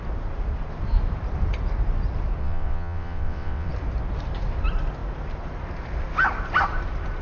Las Palmas, Gran Canaria, morning soundscape